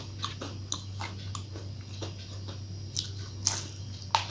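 A person biting and chewing food, eaten by hand, with many small wet mouth clicks and a couple of sharper clicks about three and a half and four seconds in. A steady low hum runs underneath.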